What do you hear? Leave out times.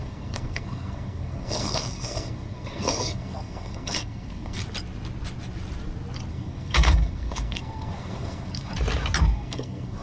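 Eating and table-handling sounds: short clicks and soft mouth noises.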